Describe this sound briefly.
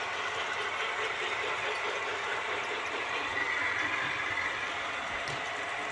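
Model trains running on a layout: a steady whir of small locomotive motors and gears, with wheels rolling on the track.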